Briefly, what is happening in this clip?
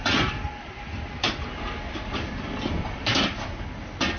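A metal ladle clanking and scraping against large steel karahi woks, a string of sharp metal knocks.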